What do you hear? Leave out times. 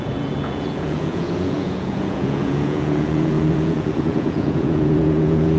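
Alstom Citadis 302 trams running through a tram stop: steady rolling and running noise.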